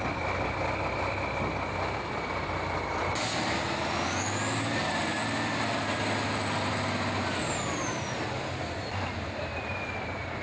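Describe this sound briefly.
Tatra 8x8 trial truck's diesel engine running under load as it crawls through mud.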